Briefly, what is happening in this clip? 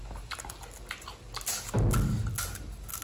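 Close-up crunching and chewing of pani puri: crisp hollow puri shells cracking between the teeth in a run of sharp crackles.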